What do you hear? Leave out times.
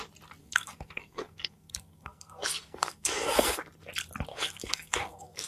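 Close-miked eating of sauce-glazed fried chicken: crunchy bites through the coated crust and wet chewing, in irregular clusters of crackles.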